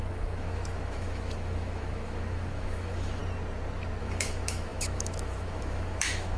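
Hard plastic clicks and clacks of a Haslab Neutrona Wand prop being handled and fitted against the wand bracket of the proton pack, in two quick clusters about two-thirds of the way in and near the end, over a steady low hum.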